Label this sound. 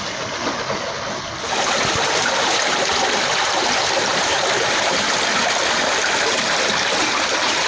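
stream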